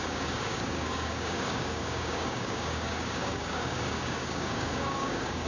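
Boat engine running steadily, with water rushing past the hull, heard from on board the boat.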